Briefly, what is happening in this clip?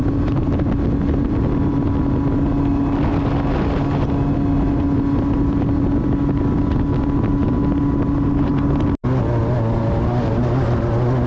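A vehicle engine running steadily while driving.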